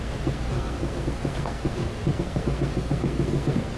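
Small clicks from a precision Torx screwdriver turning a tiny screw out of a Parrot Bebop 2 drone's arm. About halfway through they become a quick, even run of light ticks, roughly six or seven a second.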